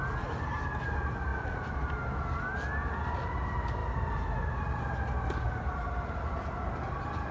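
Emergency-vehicle siren wailing, its pitch slowly rising and falling, over a steady low rumble.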